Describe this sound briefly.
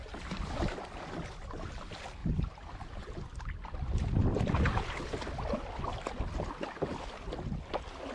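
Wind gusting unevenly on the microphone over a hiss of water, aboard a small boat on the river.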